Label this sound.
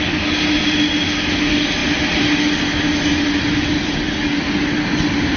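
freight train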